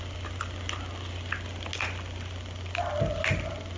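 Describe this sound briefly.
Snow crab leg shell cracking and snapping as it is picked apart by hand.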